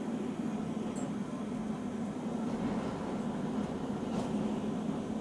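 Steady rumble and low hum of a moving vehicle, heard from inside its cabin.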